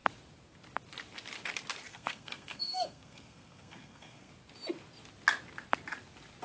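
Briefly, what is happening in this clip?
Puppies giving a few short, high whimpers now and then, over the quiet clicks and rustle of a husky puppy eating from a plate set on newspaper.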